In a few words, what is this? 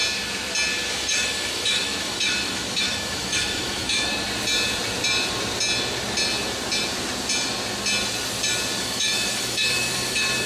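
steam locomotive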